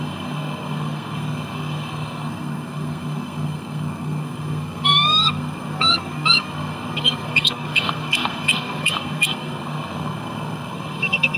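Bald eagles calling on the nest: three drawn-out, wavering high calls about four and a half seconds in, then a quick run of about eight short, sharp piping notes, and a faint brief chatter near the end, over a steady low hum.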